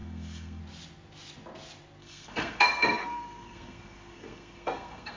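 A small straw hand broom brushing crumbs across a wooden tabletop in quick, even strokes. About two and a half seconds in, crockery clinks with a short ringing tone as it is put into a kitchen cupboard, followed by two more clinks near the end.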